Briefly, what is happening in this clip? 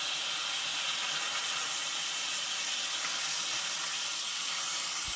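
Instant Pot electric pressure cooker venting steam through its pressure release valve in a steady hiss, the valve held open with a wooden spoon under a towel: a manual quick release of pressure after cooking.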